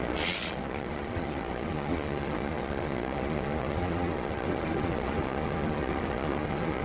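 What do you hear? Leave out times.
Train running at about 113 km/h: a steady rumble of wheels on the track with a low hum.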